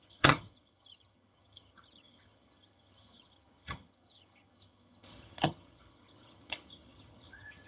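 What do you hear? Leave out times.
Pieces of raw meat being slapped down onto a stainless-steel tray.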